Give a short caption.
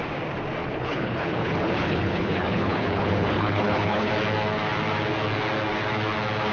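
Piston engines of propeller-driven RAF fighter planes running as they taxi out, a loud continuous drone.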